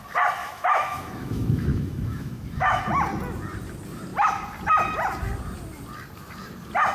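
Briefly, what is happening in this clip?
A dog barking repeatedly, in runs of sharp barks broken by short pauses.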